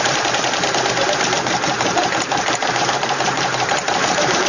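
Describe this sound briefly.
Richpeace roll-to-roll computerised embroidery machine stitching at speed: a steady, fast run of needle strokes with a constant hum underneath.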